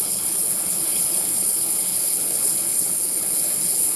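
Steady machinery drone with a constant high-pitched hiss over it, from ground equipment or an aircraft's auxiliary power running beside a parked transport aircraft.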